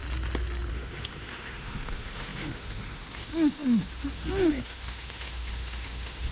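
Food sizzling on a barbecue grill: a steady hiss with scattered small crackles. A few faint, short pitched sounds rise and fall a little past the middle.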